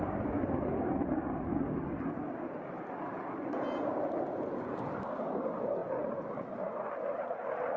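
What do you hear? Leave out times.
A JF-17 Thunder fighter's single RD-93 turbofan in flight, a loud, continuous jet noise.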